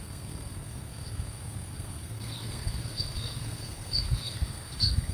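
Wind rumbling low on the microphone, with a few faint short bird chirps from about halfway through. A louder noise rises just before the end.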